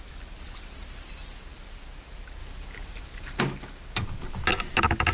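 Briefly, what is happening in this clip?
Golden dorado being landed at the side of an aluminium boat.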